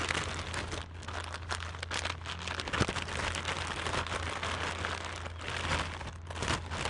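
Plastic bags crinkling and rustling as packs of soft-plastic tube baits are pushed into a zipper storage bag and its seal is pinched shut, with many small crackles throughout.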